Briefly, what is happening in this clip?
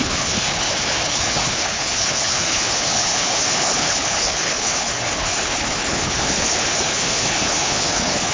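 Ocean surf washing onto a beach, with wind on the microphone.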